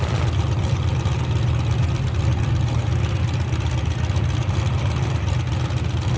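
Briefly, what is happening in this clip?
Several demolition derby car engines idling together, a steady low rumble.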